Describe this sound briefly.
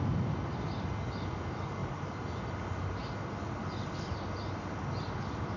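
Outdoor ambience.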